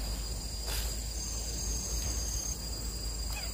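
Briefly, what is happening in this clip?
Steady high-pitched drone of insects in two held tones, with a few faint clicks.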